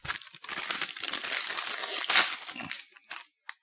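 A crinkly plastic snack bag of Umaibo Sugar Rusk rings crackling as it is shaken and handled for about two and a half seconds, followed by a few brief crinkles.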